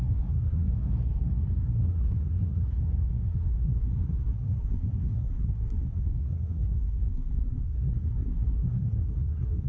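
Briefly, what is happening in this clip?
Volvo FH 460 truck's 13-litre six-cylinder diesel pulling the truck along the road, a steady low engine and road rumble heard from inside the cab.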